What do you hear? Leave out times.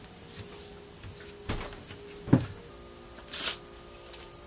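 Household packing sounds: scattered knocks, clatters and rustling of plastic food packets, bags and a plastic storage box being handled and put away, in bursts with quieter gaps between them.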